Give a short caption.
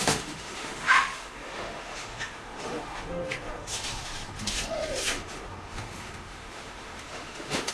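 Scattered knocks and crinkling of a plastic tarp as people step on it and handle a giant watermelon, with indistinct voices in the background.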